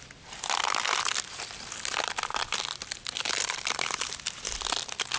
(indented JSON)
{
  "title": "Mettray, France - Sycamores",
  "date": "2017-08-12 15:10:00",
  "description": "The Mettray prison has a lot of sycamores. How to explain that with sound ? It's a special place and I was wishing to show that. On the ground, there's a lot of platelets, it's dead barks. I'm walking on it in aim to produce the cracks.",
  "latitude": "47.45",
  "longitude": "0.66",
  "altitude": "95",
  "timezone": "Europe/Paris"
}